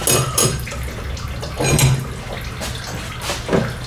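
Metal motorcycle clutch plates clinking as they are handled: two sharp, ringing clinks close together near the start and another about two seconds in, with softer handling noise between.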